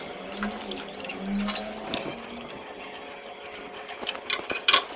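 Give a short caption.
Small irregular metal clicks and taps as the nuts, washers and handle of an electric iron are unscrewed and handled.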